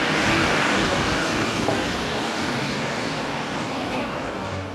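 A van driving past close by, its engine and tyre noise swelling over the first second or so and then fading into the general street traffic. A single short click comes about two seconds in.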